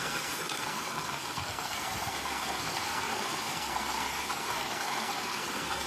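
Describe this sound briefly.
Steady rushing hiss of running water.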